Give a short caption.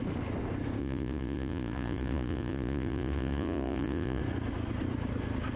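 Yamaha dirt bike engine running under load on a trail ride, its revs rising and falling with the throttle.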